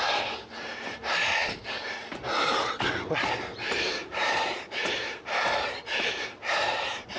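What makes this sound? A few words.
breathing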